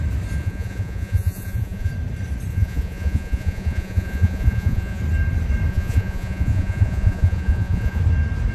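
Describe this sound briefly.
CN freight train rolling past close by, a steady heavy rumble of wheels on rail with a thin, steady squeal of wheels against the rail above it.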